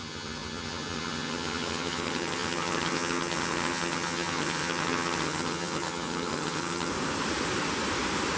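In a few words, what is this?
rapids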